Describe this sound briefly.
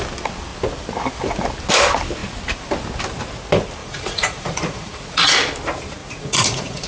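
About five separate knocks and clunks of a stair lift track section being handled and carried to the stairs.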